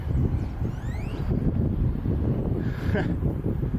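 Wind buffeting the microphone of a camera on a moving bicycle, a steady low rumble, with a faint rising whistle about a second in.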